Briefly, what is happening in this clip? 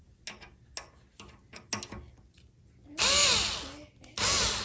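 Power drill driving a screw into the fireplace's sheet-metal top.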